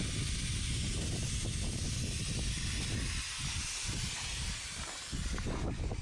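Air hissing steadily out of a Jeep's off-road tyre as it is aired down for the trail. The hiss starts suddenly and fades out near the end.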